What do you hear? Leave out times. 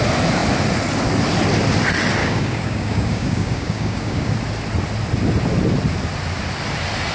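Sea surf breaking and washing up a dark sand beach.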